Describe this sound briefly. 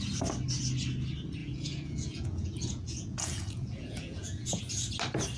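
A few sharp clicks and light taps against a ceramic mixing bowl as oil is poured in.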